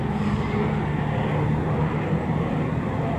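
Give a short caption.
Street traffic: a steady, low hum of bus and car engines with road noise as vehicles crawl past in slow traffic.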